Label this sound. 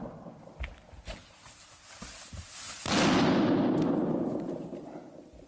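balloon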